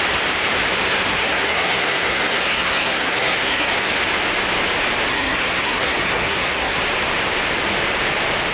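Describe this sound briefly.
Steady outdoor hiss, a rustling noise like wind or water.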